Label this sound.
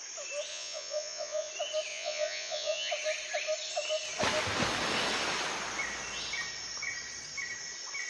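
birds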